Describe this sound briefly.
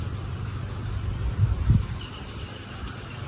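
Insects chirring outdoors: a steady, high-pitched trill that holds on without a break, over a low rumble.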